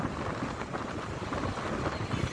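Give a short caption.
Steady rushing road and wind noise of a motorcycle ride, with wind on the microphone and the noise of vehicles on the road.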